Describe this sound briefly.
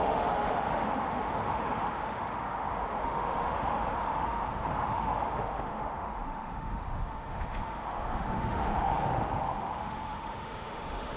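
Twin turbofan engines of an Airbus A320neo-family airliner running at low taxi thrust as it rolls along the runway.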